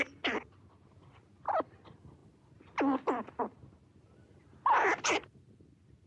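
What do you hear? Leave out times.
Grey squirrel calling.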